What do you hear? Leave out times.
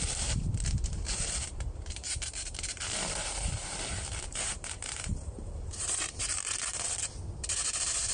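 Adhesive tape being pulled off its roll and wrapped around the wooden poles of a conical shelter frame, in repeated rasping stretches of varying length.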